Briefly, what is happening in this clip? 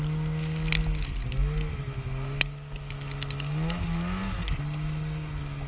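Snowmobile engine running under throttle through deep powder snow.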